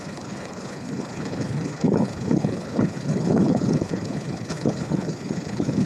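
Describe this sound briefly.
Very strong gale-force wind buffeting a phone's microphone in irregular gusts.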